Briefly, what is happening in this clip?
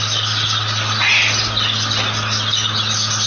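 Many caged parrots chattering and squawking.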